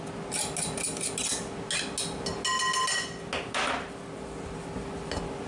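Metal pastry blender cutting through pie-crust dough in a mixing bowl: a quick run of clinks and scrapes as the blades strike the dough and the bowl, with one ringing metallic clink about three seconds in. The strokes die away after about four seconds, leaving a faint steady hum.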